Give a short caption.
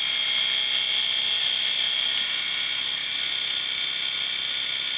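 Hydraulic rescue tool (jaws of life) and its power unit running steadily with a continuous high-pitched whine as firefighters work the tool on an SUV's door.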